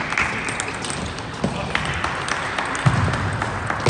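Table tennis ball striking bats and table: a quick run of three sharp clicks at the start, then a couple more about four seconds in, over the steady background of a large hall.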